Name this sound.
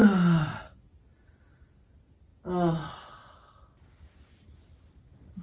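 sigh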